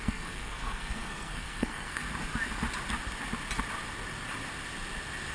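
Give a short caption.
Wind and road rumble on a GoPro action camera's microphone while cycling on city streets, with scattered short knocks and rattles.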